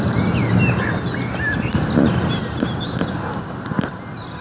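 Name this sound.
thunder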